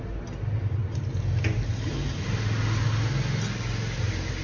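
Samosas slipped one by one into hot oil in a kadai, a few soft knocks as they go in, then the oil sizzling and bubbling around them from about one and a half seconds in, building to a steady frying hiss. They fry gently on a low flame so the raw onion filling cooks through.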